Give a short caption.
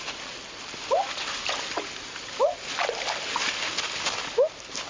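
Water splashing and sloshing as someone wades through a shallow stream.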